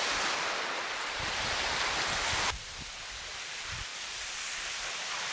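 Wind buffeting the microphone over small waves carrying slush ice onto the lakeshore. About two and a half seconds in, the sound drops suddenly to a quieter, steady wash of the slush.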